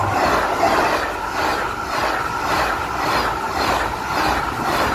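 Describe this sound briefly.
TGV inOui Duplex double-deck high-speed train passing close by at speed.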